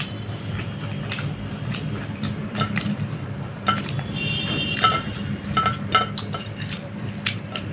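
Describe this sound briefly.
Wet squishing and smacking as a bare hand mixes rice with dal on a plate and the rice is eaten, in many short clicks over a low steady hum.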